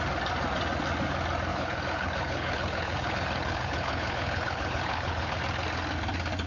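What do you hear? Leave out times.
Inboard engine of a longtail boat, driving its long propeller shaft, running steadily at low revs.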